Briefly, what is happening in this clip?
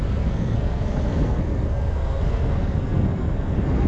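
Wind rushing over the microphone of a camera on a moving bus: a steady low rumble with a lighter hiss above it.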